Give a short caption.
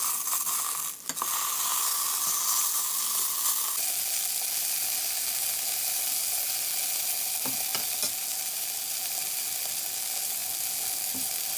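Beef steak sizzling steadily on a hot grill pan.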